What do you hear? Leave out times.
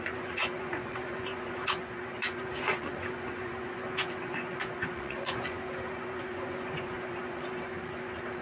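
Close-miked chewing of barbecued meat.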